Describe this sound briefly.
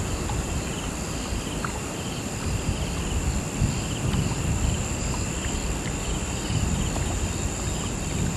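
Crickets chirping steadily at night.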